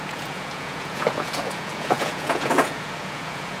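Clear plastic packaging around a PWM charge controller crinkling in the hand: a scatter of light crackles through the middle, over a steady background hiss.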